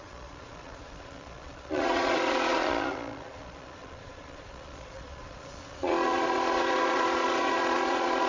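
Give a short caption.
Air horn of a GE ET44AH diesel locomotive leading an intermodal freight train, sounding four blasts.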